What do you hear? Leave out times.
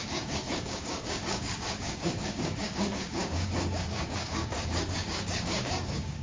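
Hand saw cutting through the dead, very hard wood of a cut American hornbeam trunk in quick, even back-and-forth strokes.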